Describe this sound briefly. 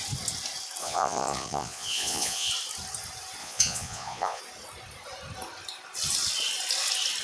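Marinated seer fish steaks sizzling in hot oil on a non-stick tawa as they are laid in one by one.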